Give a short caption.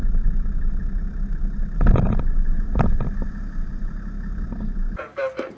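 A 1991 Mercedes G-Wagon with a swapped OM606 straight-six turbodiesel drives past on paving stones, the engine and tyre noise rising, until it cuts off suddenly.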